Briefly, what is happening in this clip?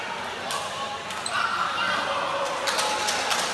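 Badminton rackets striking a shuttlecock during rallies.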